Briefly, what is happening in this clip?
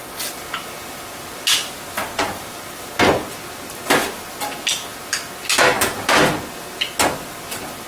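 Sheet-steel panel and magnetic holders clacking against a car's steel firewall as the panel is positioned: irregular sharp metallic clicks and knocks, some ringing briefly, about two dozen in all.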